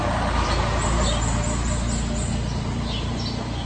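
Steady low background hum and rumble, with a faint run of about half a dozen short high-pitched chirps from about a second in.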